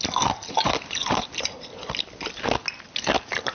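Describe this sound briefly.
Ice cubes bitten and crunched between the teeth close to the microphone.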